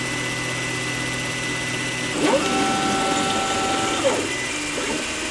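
Anet A8 3D printer's stepper motors moving an axis as the print starts, over a faint steady hum. About two seconds in comes a rising whine as the move speeds up, a steady pitch for nearly two seconds, then a falling whine as it slows and stops.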